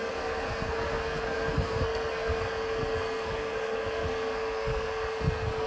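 Dyson bladeless fan running at low airflow setting 4: a steady rush of air with a constant hum-like tone in it. Soft low thumps come about one and a half seconds in and again near the end.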